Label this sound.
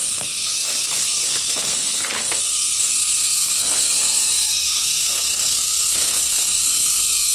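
insects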